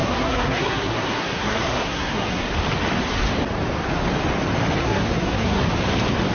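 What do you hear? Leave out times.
Small waves washing up onto a sandy beach, with wind on the microphone.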